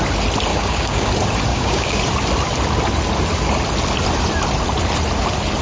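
Steady splashing and trickling of water churned by a dense crowd of hybrid magur catfish at the pond surface, with scattered small splashes.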